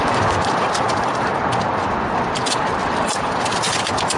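Scattered light clicks and knocks of parts being handled as a front wheel hub is fitted onto the strut's spindle by hand, over a steady hiss.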